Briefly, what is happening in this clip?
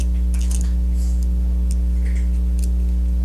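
Small metal hardware (bolts, washers and nuts) clicking and tapping in the hands as they are fitted through the holes of a printer frame plate, a dozen or so light, irregular clicks. A steady low hum runs underneath.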